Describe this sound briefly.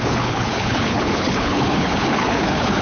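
BNSF diesel freight locomotive passing close by, its engine rumbling steadily.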